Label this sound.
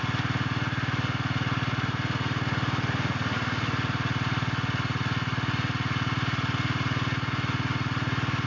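loader engine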